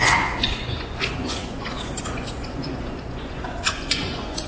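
Close-miked chewing of cold cooked cocktail shrimp, with scattered short wet clicks and smacks of the mouth.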